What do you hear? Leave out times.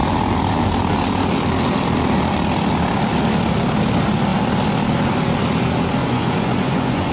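A field of box stock racing karts running laps at race speed.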